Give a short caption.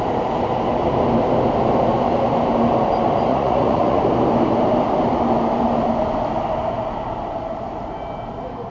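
Shinkansen bullet train pulling out of the station past the platform.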